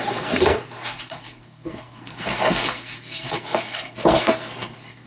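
Cardboard box and its packaging being handled and opened: scattered scrapes, rustles and light knocks, the sharpest a little over four seconds in.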